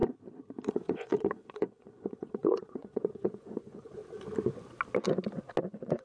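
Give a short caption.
Underwater sound picked up by a camera in a waterproof housing as it sinks on a fishing line: a muffled water rumble with frequent sharp clicks and knocks and a steady low hum underneath.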